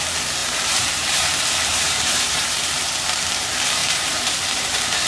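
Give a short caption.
Ground beef and diced red bell pepper sizzling in an enamelled cast-iron pot while a silicone spatula stirs them.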